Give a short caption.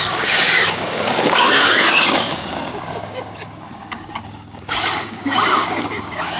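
Traxxas Slash RC short-course truck driven hard in loose sand: its motor whines up and down with the throttle while the spinning tyres spray sand.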